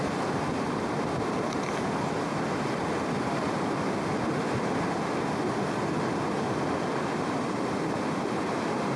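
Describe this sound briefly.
River whitewater rushing steadily, an even noise of churning rapids.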